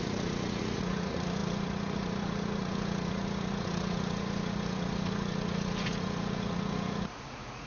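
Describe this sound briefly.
An engine running steadily: a loud, even hum with a fast low pulse.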